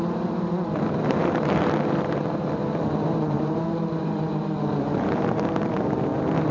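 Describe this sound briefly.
Small quadcopter drone's propellers and motors whining, a steady many-toned hum that dips in pitch and rises again as it manoeuvres, with stretches of rushing air noise.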